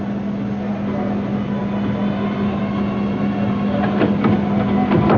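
Arena ambience under a steady low electrical hum. Near the end come a few sharp thuds as the gymnast's hands and feet strike the balance beam during a flip.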